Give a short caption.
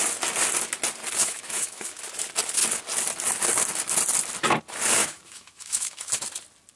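Grey plastic poly mailer bag crinkling and rustling as it is handled and emptied of its packets, in bouts with a couple of short pauses.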